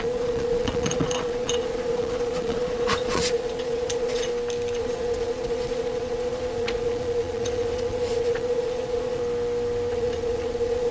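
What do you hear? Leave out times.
Light clicks and taps of small metal parts as the lever and linkage of a Holley 4000 teapot choke housing are worked into place by hand.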